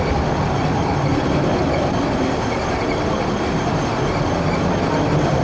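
Dump truck's diesel engine running steadily at low speed as the truck creeps forward.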